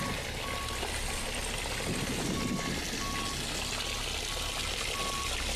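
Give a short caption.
Water spraying from a garden hose, hitting a brick wall and splashing over plastic toy trucks, mixed with rustling as the toy trucks are pushed through long grass and weeds.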